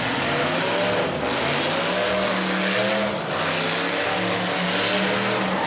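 Several full-sized demolition derby cars' engines running and revving hard together, their pitches rising and falling.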